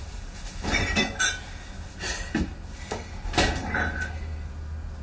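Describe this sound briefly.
Irregular knocks and bumps over a low steady rumble.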